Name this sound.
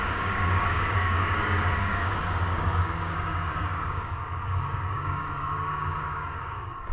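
snowmobile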